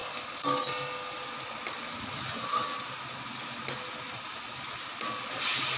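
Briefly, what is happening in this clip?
Steel ladle stirring and scraping onion-tomato masala in a steel kadhai, with a few sharp clinks of metal on metal, over the steady sizzle of the masala frying in oil.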